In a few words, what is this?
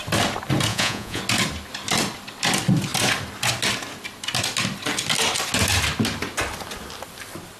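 dog paws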